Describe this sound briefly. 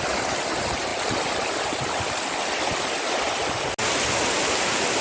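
Steady rush of flowing water from the stream and waterfall.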